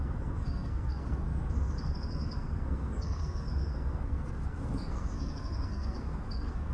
wülfrath, schlupkothen - wuelfrath, schlupkothen
aufnahme auf dem weg um das naturschutzgebiet - hundeauslaufstrecke
project: : resonanzen - neanderland - social ambiences/ listen to the people - in & outdoor nearfield recordings